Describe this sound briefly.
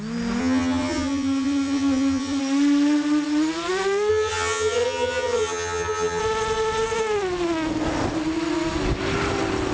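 Cobra 1960KV brushless motors and propellers of a QAV250 racing quadcopter on a 4S battery, heard from its onboard camera.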